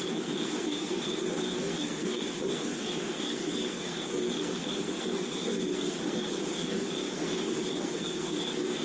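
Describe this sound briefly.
Crickets chirping in a steady, even pulsing rhythm over a low, even rush of steady rain falling on trees and lawn.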